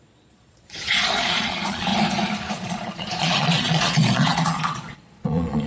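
Curdled milk, whey with chhena curds, poured from a bowl into a cotton cloth over a large vessel. The liquid splashes and runs through the cloth, starting about half a second in and stopping shortly before the end.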